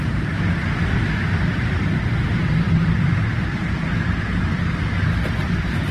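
Hurricane wind and driving rain blowing steadily, a constant hiss over a heavy low rumble of wind buffeting the microphone.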